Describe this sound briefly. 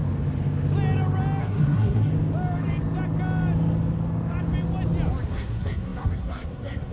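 WWII landing craft running through rough sea: a steady low engine drone under the wash of waves, spray and wind.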